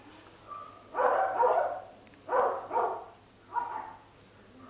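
A dog barking: about five short, loud barks, mostly in pairs.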